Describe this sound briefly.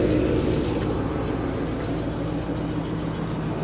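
1973 Mercury Marquis Brougham's V8 idling through its single exhaust, heard at the tailpipe: a very quiet, steady low exhaust note.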